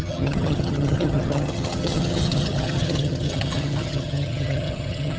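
Low rumbling wind noise on the microphone aboard a boat, with faint splashing from a freshly shot flounder thrashing on the bowfishing line.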